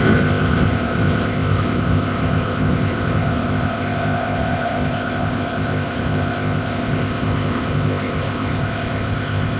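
A machine's steady hum with a low throb pulsing about twice a second.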